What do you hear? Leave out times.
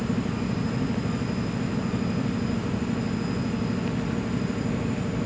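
Jenbacher JMS 620 GS gas engine generator set running under load in mains-parallel operation at 1500 rpm.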